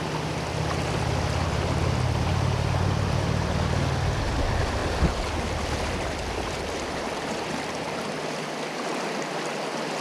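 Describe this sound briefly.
Fast river current rushing over rocky rapids, a steady, even noise; the river is running high after heavy rain.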